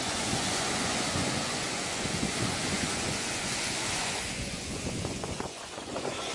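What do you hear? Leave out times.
Small surf waves breaking and washing up a sandy beach, with wind buffeting the microphone.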